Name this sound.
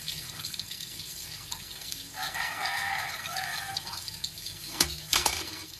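rooster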